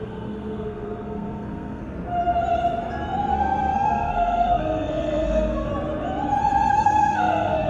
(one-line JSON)
{"title": "Santa Fe, Bogotá, Colombia - Proyeccion de un concierto a fuera de una sala de conciertos.", "date": "2013-05-23 10:10:00", "description": "grancion de una parte de las piezas.", "latitude": "4.61", "longitude": "-74.07", "altitude": "2617", "timezone": "America/Bogota"}